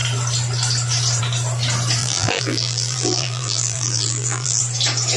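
Ham and hotdog slices sizzling in a frying pan: a steady crackling hiss over a low steady hum, with one sharp knock about two and a half seconds in.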